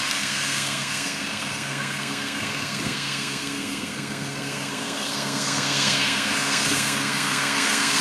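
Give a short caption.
John Deere 7290R tractor running a KRM grass topper through stubble.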